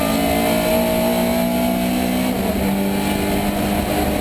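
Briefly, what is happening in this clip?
A small saloon race car's engine heard from inside its caged cockpit, running hard at high revs.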